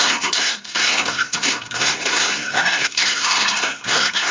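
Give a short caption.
Hand tools scraping and brushing an old stone-and-mortar wall, several at once, a dense continuous rasping full of small scratches and knocks. The wall is being scarified, its loose mortar and dust stripped off, to prepare it for lime plaster.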